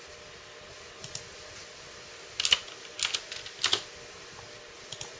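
Sharp clicks and taps of a computer keyboard and mouse: a pair, three quick clusters, then a last pair. They sound over the steady whir of the MSI GTX 660 Ti Power Edition's twin 80 mm Twin Frozr IV fans, running at about 60% speed as they are stepped up by hand in 10% steps.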